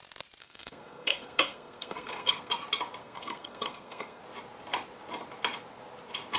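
Irregular light clicks, taps and scrapes of hard 3D-printed plastic parts being handled as the blaster's front plate is worked loose and lifted off, with a few louder knocks.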